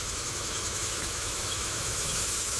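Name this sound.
insects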